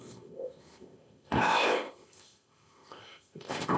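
A man coughing once, sharply, about one and a half seconds in, after swallowing from a drink can, his mouth still burning from spicy chips.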